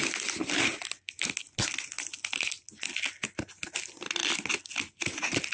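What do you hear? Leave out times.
Packing tape being peeled and ripped off a cardboard shipping box by hand, with the cardboard and label tearing: irregular crackling rips and crinkles, coming in spurts with short pauses.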